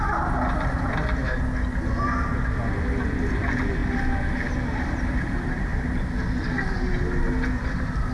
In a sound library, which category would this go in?
Soundscapes > Nature